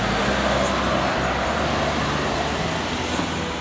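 Steady traffic noise, an even roar of passing road vehicles with a low engine hum under it.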